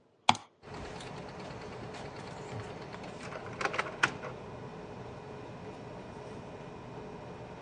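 A steady faint hum of the print room. Just after the start there is one sharp click, and about four seconds in a quick run of clicks and rustles as a freshly printed photo card is handled.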